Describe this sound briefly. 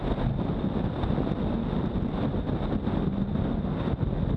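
Wind rushing hard over the camera microphone on a motorcycle at high speed, over the steady drone of the Honda CBR250R's single-cylinder engine held at cruising revs. A thin, steady high whine sits above it.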